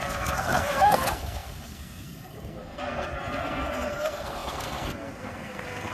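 Radio-controlled mono-hull speed boat running fast across open water: a steady motor whine over the hiss of water and spray. Its pitch briefly rises and falls about a second in.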